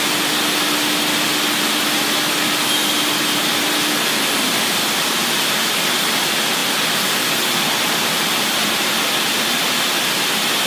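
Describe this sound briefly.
Routech CNC router machining wooden chair legs: a loud, steady rushing noise.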